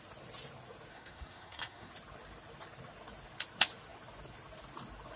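Small black cardboard folder handled and unfolded by hand: scattered soft clicks, taps and rustles of card on card, with one sharper click about four seconds in.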